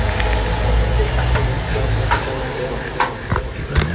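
Muffled low bass from a beat played on a small sampler, heard through the room, with a few sharp clicks about halfway through and near the end.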